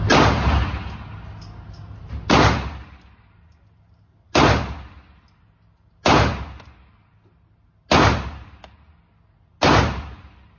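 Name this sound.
pistol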